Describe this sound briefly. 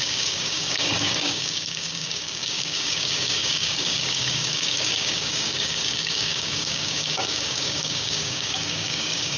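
Chicken pieces sizzling steadily in shallow oil in a kadhai, with a few light clicks of a metal utensil against the pan as the pieces are lifted out.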